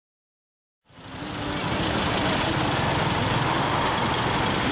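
Silence, then about a second in street traffic noise fades in and holds steady: engines running and road noise.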